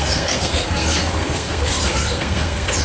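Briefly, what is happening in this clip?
Small birds chirping: many short, quick, high chirps that fall in pitch, over a steady low hum.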